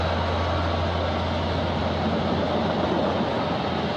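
VIA Rail passenger train passing fast and close below: the F40PH diesel locomotive's steady low engine drone, fading about two seconds in as the stainless-steel coaches rush by with a broad rolling rumble.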